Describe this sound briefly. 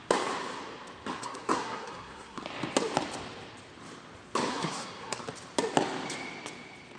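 Tennis rally on an indoor hard court.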